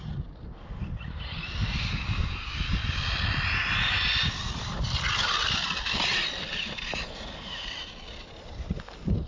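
Arrma Mojave RC desert truck's electric motor and drivetrain whining under throttle, the whine coming up about a second in and giving way to a louder rushing surge near the middle, with a few short knocks toward the end. A low wind rumble on the microphone runs underneath.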